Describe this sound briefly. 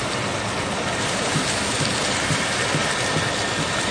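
Pork belly slices sizzling on a hot griddle pan over a portable gas stove, a steady frying hiss.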